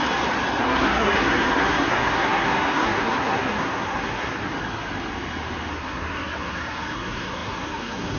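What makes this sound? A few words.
siren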